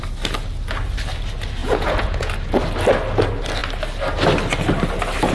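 A few soft, irregular taps and rustles, like light footsteps and items being handled, over a faint low hum.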